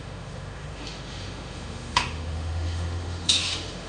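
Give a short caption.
Metal ladle clinking against a wok and a ceramic bowl while curry is ladled out.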